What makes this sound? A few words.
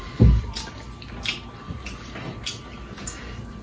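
table knocks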